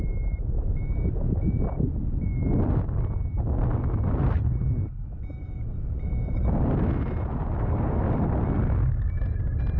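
Paragliding variometer beeping in short, high, evenly spaced tones, about one and a half beeps a second, the climb tone that signals the glider is rising. Wind buffets the microphone in loud gusts underneath.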